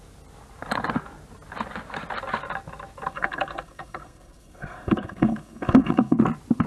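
Loose soil being tipped from a plastic bucket onto rock around a seedling's roots and pressed down by hand: irregular crackling and pattering, with the heaviest thuds about five and a half seconds in.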